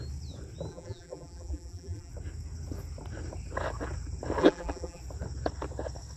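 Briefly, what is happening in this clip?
Crickets and other insects shrilling steadily, with footsteps and rustling as someone walks over tilled soil and grass.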